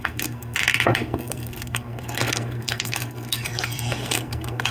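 Clear plastic bag crinkling as it is worked open around a small rubber toy figure, with scattered sharp crackles and a denser burst about a second in.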